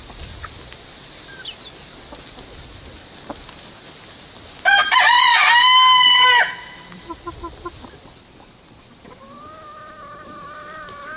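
A rooster crows once, loud, about four and a half seconds in and lasting nearly two seconds, followed by a few short clucks and a second, fainter drawn-out crow near the end.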